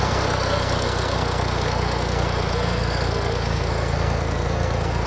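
Farm tractor engine idling steadily with an even low chug.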